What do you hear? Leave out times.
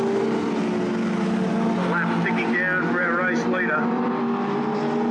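Several junior sedan race cars' engines running hard on a dirt speedway oval. Their pitches rise and fall as the cars accelerate down the straights and back off into the corners.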